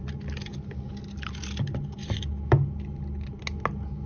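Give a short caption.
Utility knife blade scraping and clicking against a stiff clear plastic packaging tube.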